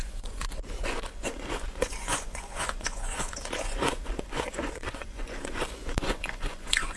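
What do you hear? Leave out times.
Matcha-powder-coated ice being bitten and chewed right at the microphone: a dense run of sharp cracks and crunches.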